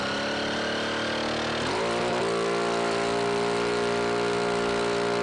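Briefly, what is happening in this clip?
The rotary engine of an RQ-7 Shadow unmanned aircraft being started: a few sharp clicks.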